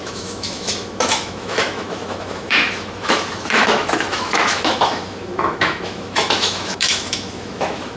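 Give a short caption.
Irregular clinks and clatters of hard objects being handled.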